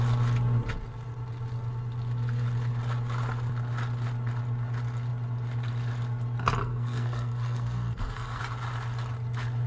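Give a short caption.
Clear plastic wrapping and a plastic mailer bag crinkling and rustling as hands unwrap silicone resin molds, with a few sharp taps along the way. A steady low hum runs underneath throughout.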